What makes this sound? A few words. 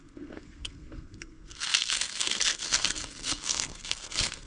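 crayfish shell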